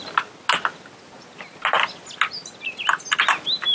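Computer keyboard typing: a dozen or so light, irregular keystrokes.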